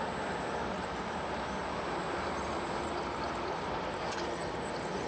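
Steady mechanical din of radio-controlled model construction vehicles at work, tipper trucks and a crawler bulldozer, over exhibition-hall background noise.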